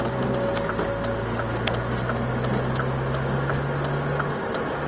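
Inside a car while driving: a steady low engine and road hum, with faint regular ticking about twice a second.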